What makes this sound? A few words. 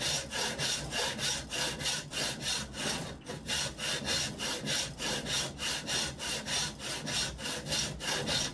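hand saw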